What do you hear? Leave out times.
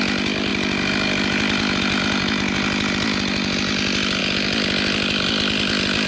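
Stihl two-stroke chainsaw cutting into the base of a big redwood.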